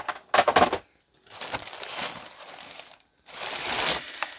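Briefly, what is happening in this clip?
Handling of packaging.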